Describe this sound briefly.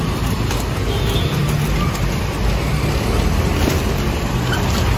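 Street traffic noise, a steady low rumble, with a few light clicks and clatters.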